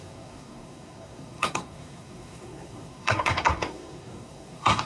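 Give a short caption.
Computer keyboard keys being pressed in irregular short runs: single keystrokes and small groups.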